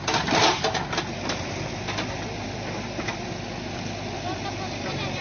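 An engine idling steadily, with a short loud clatter about half a second in.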